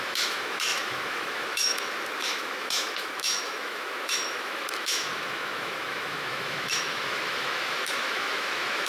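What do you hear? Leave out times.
Steady outdoor hiss in a pine forest, with scattered sharp ticks and clicks, some with a brief high ping.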